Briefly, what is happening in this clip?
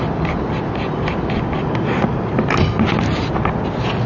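Homemade egg turner's small geared motor running under a steady hiss, with light clicking as the linkage tilts the egg rows.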